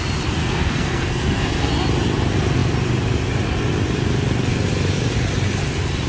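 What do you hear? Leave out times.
Dense traffic of motorbikes and cars passing close by on a rain-wet street: a steady wash of small engines and tyre hiss on wet asphalt.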